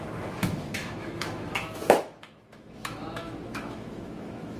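Hands slapping and patting naan dough: a few separate soft smacks in the first half, the loudest about two seconds in, over a steady kitchen hum.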